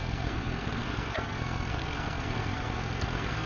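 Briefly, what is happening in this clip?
The gas engine of a Woodland Mills HM126 bandsaw mill runs steadily.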